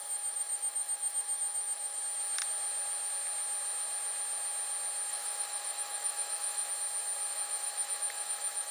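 Small electric cooling fans running: a steady hum with a constant whine, its level fluttering quickly and evenly. One faint click about two and a half seconds in.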